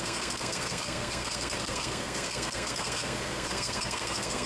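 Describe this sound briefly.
Paper tortillon scratching over graphite on drawing paper in short repeated strokes, blending a pencil-drawn cloud.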